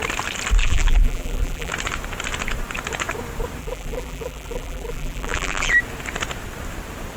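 A campo troupial bathing in a shallow pool, flicking water with its wings in several short bursts of rapid splashing, the loudest about half a second in with a low thump. A faint, evenly repeated low note runs under the first half, and a brief chirp comes about five and a half seconds in.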